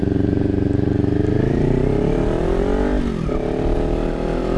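Kawasaki Ninja 400's parallel-twin engine accelerating. Its pitch holds steady, then climbs, drops sharply at an upshift about three seconds in, and climbs again.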